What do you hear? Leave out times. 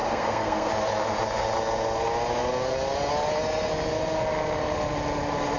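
Racing kart engine heard from on board, revving up along the straights and dropping in pitch into the corners, rising and falling again and again as the kart laps the circuit.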